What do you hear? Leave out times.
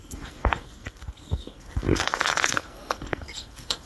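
Wet squishing of a hand mashing and squeezing a soft bread-and-milk dough in a steel bowl. It comes as a few separate crackly squishes.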